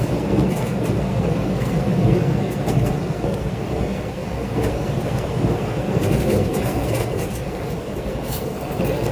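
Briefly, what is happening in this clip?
Steady rumble of a KTX train running at speed, heard from inside the passenger car, with a few faint ticks over it.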